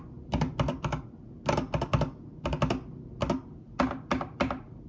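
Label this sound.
mechanical keyboard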